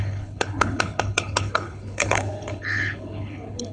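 A loud, harsh bird call right at the start, followed by a quick run of about six sharp clicks from handled plastic candy wrapping, with one more click half a second later. A softer short call comes a little after two and a half seconds in.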